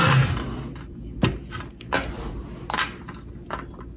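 A short breathy rustle, then a few light, separate clicks and taps about a second apart as hemp buds and a jar are handled over a foil tray.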